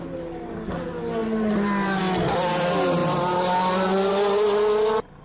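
DTM race car's V8 engine passing at speed, growing loud as it approaches; its pitch drops and then climbs again as it goes by. It cuts off suddenly near the end.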